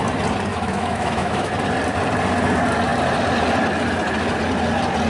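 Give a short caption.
1969 Camaro drag car's engine idling steadily through its open exhaust.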